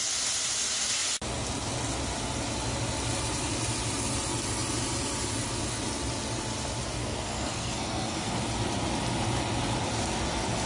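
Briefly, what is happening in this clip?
Liquid poured into a hot stainless steel pan of frying shrimp sets off a loud burst of hissing steam.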